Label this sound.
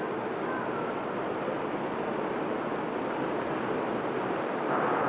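street traffic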